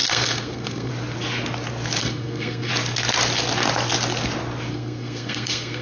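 Wrapping paper crinkling in a baby's hands, in irregular short rustles, the loudest about a third of half a second in.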